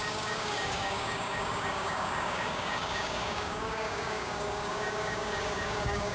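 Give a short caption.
DJI Mavic Air 2 quadcopter hovering: a steady, high buzzing whine from its four propellers.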